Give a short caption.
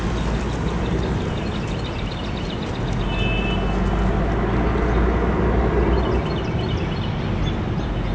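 Outdoor ambience: a steady low rumble of road traffic.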